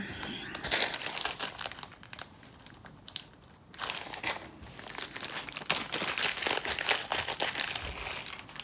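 Small plastic zip-lock bag of jump rings crinkling as it is handled and opened, in two spells with a short pause about three seconds in.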